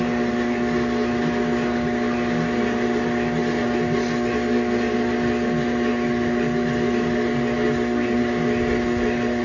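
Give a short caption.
Electric drive motor of a large mirror-grinding turntable running at a constant speed: a steady hum that holds one pitch.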